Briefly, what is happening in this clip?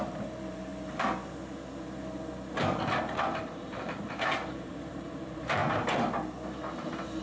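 Komatsu PC200LC hydraulic excavator's diesel engine running steadily under load while the bucket digs soil and stones, with frequent irregular clanks and knocks from the bucket and boom working.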